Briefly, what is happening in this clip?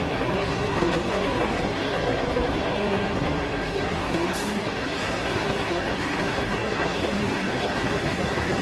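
Freight cars (tank cars, gondolas and boxcars) rolling steadily past: a loud, constant rumble of steel wheels on rail with clickety-clack from the trucks and a faint high squeal from the wheels.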